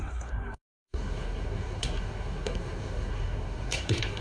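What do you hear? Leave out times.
Hands squishing, pressing and pulling apart slime.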